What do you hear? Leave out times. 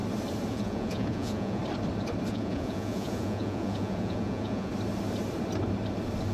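A car driving, with steady road and engine rumble and scattered light clicks and ticks.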